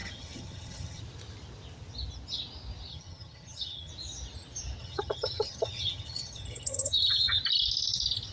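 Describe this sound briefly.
Bantam chickens clucking now and then.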